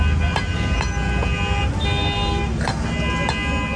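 Heavy cleaver chopping mutton on a wooden log chopping block: about five sharp chops, unevenly spaced. Vehicle horns honk repeatedly over a low traffic rumble behind them.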